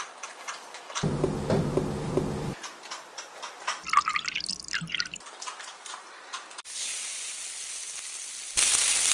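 Kitchen prep sounds in quick succession: a metal spoon clicking and scraping in a ceramic bowl as flour goes in and the wet batter is stirred. Then pancake batter sizzling in a non-stick frying pan, with a steady hiss that gets louder near the end.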